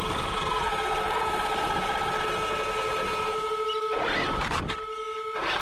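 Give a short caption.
Traxxas X-Maxx RC truck's brushless electric motor whining as the truck pushes snow with a plow blade, its pitch gliding up and down with speed, over the scrape and crunch of snow and tyres.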